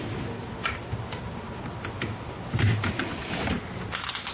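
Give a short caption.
Snap-off utility knife cutting and scraping at a warranty seal sticker on a cardboard box: scattered light clicks and taps.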